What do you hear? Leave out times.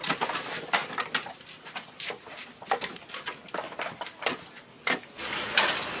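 Fired clay bricks clacking and knocking together as they are handled, tossed and stacked, in irregular sharp knocks.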